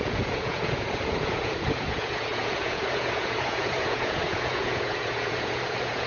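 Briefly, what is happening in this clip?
Steady background noise, an even rushing hiss with a faint low hum under it, unchanging throughout.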